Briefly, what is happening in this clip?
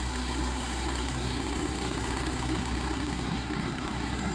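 Gasoline engine of a portable band sawmill running steadily at speed while the saw head is pushed through a log.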